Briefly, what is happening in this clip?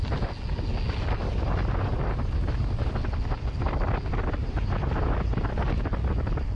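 Wind buffeting the microphone over the rumble of mountain-bike tyres rolling along a bumpy dirt and grass track, with irregular knocks and rattles from the bike as it goes over bumps.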